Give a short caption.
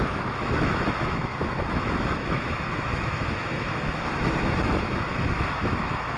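Wind rushing over the microphone of a camera held out beside a moving motorcycle.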